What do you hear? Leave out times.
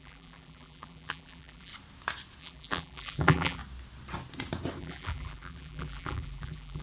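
A deck of tarot cards being shuffled and handled by hand, giving a scattered run of crisp card clicks and rustles with short pauses between them.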